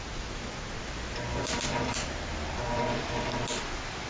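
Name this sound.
arc engraving pencil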